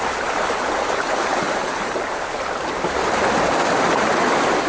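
Sea surf washing steadily on a pebble beach, a little louder in the second half.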